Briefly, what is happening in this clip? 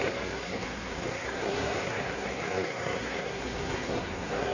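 ATV engine running steadily at low speed, heard from on board the machine, its pitch rising and falling gently with the throttle.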